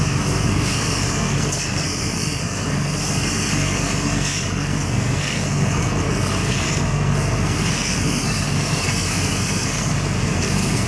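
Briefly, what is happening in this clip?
ODB 650 trailer-mounted leaf vacuum running steadily, its engine driving the fan that sucks raked leaves up the intake hose.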